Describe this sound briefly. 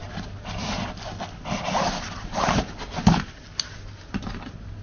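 Fabric bike bag being handled.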